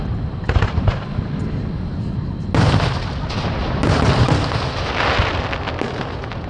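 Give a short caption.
Aerial fireworks going off, sharp booms at uneven intervals over a low rumble.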